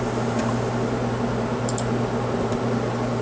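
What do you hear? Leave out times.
A few sparse computer mouse clicks, two of them in quick pairs, over a steady low hum.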